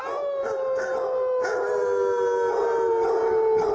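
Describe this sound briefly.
A dog howling.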